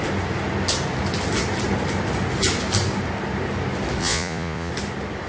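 Packaging on a cricket bat's box being cut and torn open: several short, sharp scratchy rips of tape and wrapping in small clusters, over a steady low hum.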